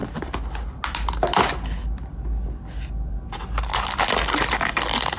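Plastic snack wrapper being handled and torn open. A few sharp clicks come about a second in, then a dense crinkling run over the last two seconds.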